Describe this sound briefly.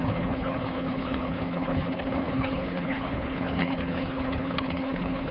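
Electric mobility scooter running steadily along a paved path: a constant motor hum over the rolling noise of its wheels, with a few small rattles and clicks.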